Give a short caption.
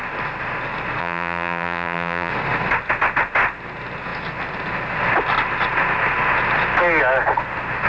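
Radio static hiss on the Apollo 11 air-to-ground communications link, narrow and telephone-like.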